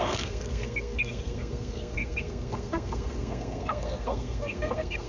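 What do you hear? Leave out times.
Silkie chickens clucking and chirping softly while they feed, with short high calls scattered throughout.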